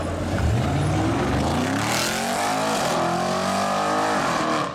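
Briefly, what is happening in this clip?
Audi RS6 C7's twin-turbo V8 through a Milltek straight-pipe exhaust, very loud, revving and accelerating hard several times. Each pull rises and falls in pitch, partly echoing in a road tunnel.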